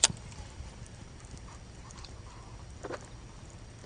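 A sharp click from a baitcasting reel as its thumb bar is pressed for a cast, then a few faint ticks and a softer rustle about three seconds in, over a low steady hum.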